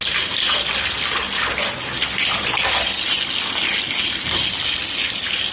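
Water running steadily from a handheld shower head into a bathtub, a spray of water over a wet cat. It starts abruptly about a quarter of half a second in.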